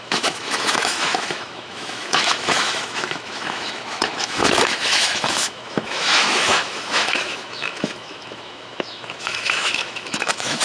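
Lowepro Classified 200 AW fabric camera bag being handled and its front flap opened: irregular rustling and scuffing of the fabric, with a few sharp knocks.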